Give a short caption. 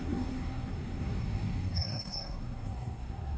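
Street traffic at a signalled intersection: cars and motorcycles idling and moving past with a steady low engine rumble.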